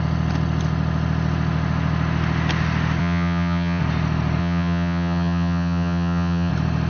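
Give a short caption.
New Holland 480 tractor engine running steadily at raised throttle, driving the hydraulics that tip a loaded manure trailer.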